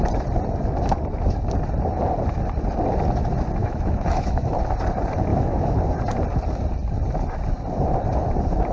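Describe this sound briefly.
Wind buffeting the microphone of a camera on a mountain bike riding fast down a dirt singletrack, over a steady rumble from the tyres on the trail. Scattered clicks and rattles come from the bike over the bumps.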